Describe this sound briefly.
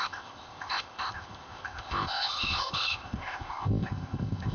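Domestic swan geese and greylag geese honking on and off in short calls.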